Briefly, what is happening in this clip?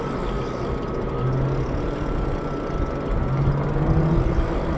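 Electric bike motor whining while riding.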